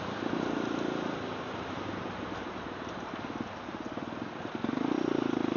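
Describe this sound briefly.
Kawasaki D-Tracker 150 SE's single-cylinder four-stroke engine under way, heard from the rider's seat. Its pitch rises under throttle and drops back at each gear change, again and again.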